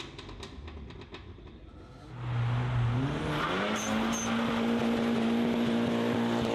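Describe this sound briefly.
Several tuned performance cars revved hard through loud sport exhausts.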